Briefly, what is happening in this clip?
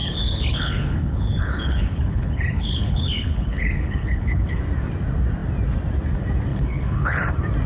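A flock of crows cawing continuously, a dense overlapping chorus.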